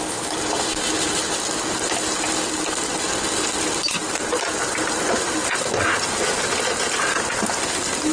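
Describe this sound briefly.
Udon gyoza patties frying in oil in a frying pan, a steady sizzle, with a few sharp clicks and scrapes of the turner against the pan as they are turned.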